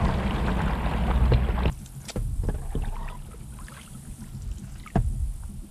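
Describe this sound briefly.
Stand-up paddle board paddle stroking through calm creek water: splashing and dripping.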